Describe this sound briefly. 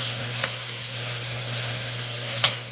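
Kimchi and rice sizzling in a nonstick frying pan while a wooden spatula stirs and scrapes through it, with scattered light clicks of the spatula on the pan. A steady low hum runs underneath.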